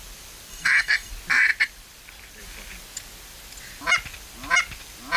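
Goose honks: two pairs of loud two-part honks a second or two in, then three single honks about half a second apart near the end.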